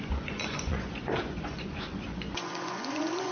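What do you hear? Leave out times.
Table sounds of a meal being eaten: light clicks and taps of chopsticks and tongs against dishes and leaves being handled.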